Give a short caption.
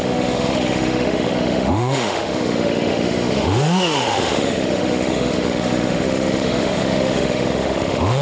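Stihl chainsaw running while branches are cut from a Sitka spruce.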